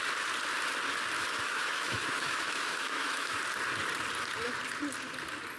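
Audience applauding: a dense, even patter of clapping that fades out near the end.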